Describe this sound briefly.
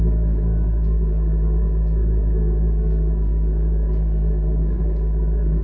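Chinese diesel combination heater running just after its first start-up: a steady humming rumble from its blower and burner.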